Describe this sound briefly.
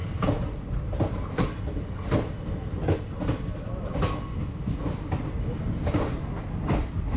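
Passenger train running on the rails: a steady low rumble with wheels clicking over rail joints.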